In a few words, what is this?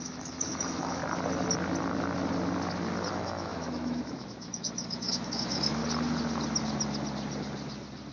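gyroplane engine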